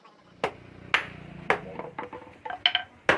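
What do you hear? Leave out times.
Hand hammer striking a hot rebar knife blade on a steel anvil, each blow a sharp metallic clang with a short ring.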